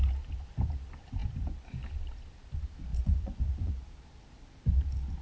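A kayak rocking on the water: a string of low, uneven thuds as water knocks against the plastic hull.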